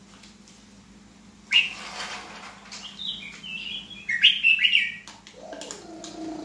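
Red-whiskered bulbul singing in its cage: a short run of high, warbled notes about two and a half to four and a half seconds in, preceded by a sudden sharp noise about one and a half seconds in, over a steady low hum.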